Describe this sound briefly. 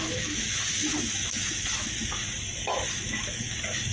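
Onion, tomato and egg masala frying on a hot tawa with freshly added spice powders: a steady faint sizzle, with scattered clicks and scrapes of a spatula stirring it.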